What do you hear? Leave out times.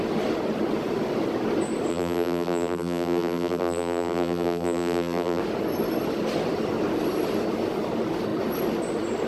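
R188 subway trains standing at the platform with doors open, giving off a steady hum and rushing noise from their on-board equipment.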